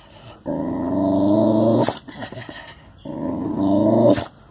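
A dog growling at its own reflection in a mirror, which it takes for another dog. There are two long growls of about a second and a half each, each ending in a short sharp sound.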